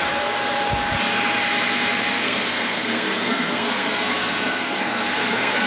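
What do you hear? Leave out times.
Shark stick vacuum running continuously as its floorhead is pushed over a shaggy rug: a steady rush of suction with a thin, high steady whine from the motor.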